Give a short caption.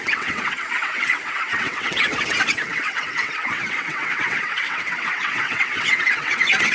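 A large flock of 26-day-old broiler chickens calling all at once, many overlapping calls merging into a steady din.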